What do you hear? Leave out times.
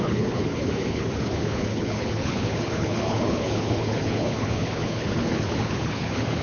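Steady low hum and rushing noise of a moving ride boat gliding through a greenhouse channel, with no sharp events.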